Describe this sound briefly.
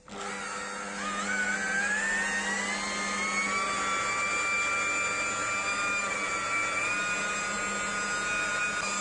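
Makita rotary polisher cutting hard polish into car paint to take out scratches.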